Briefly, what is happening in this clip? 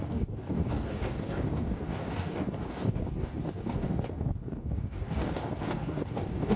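Diesel-hauled passenger train in motion, heard from an open carriage window: wheels rumbling and clattering over the rails, with wind buffeting the microphone.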